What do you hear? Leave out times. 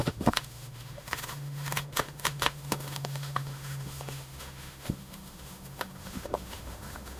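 Black plastic bubble-wrap packaging being slit with a utility knife and pulled open by hand: plastic crinkling and tearing, with many short, sharp cracks at irregular intervals.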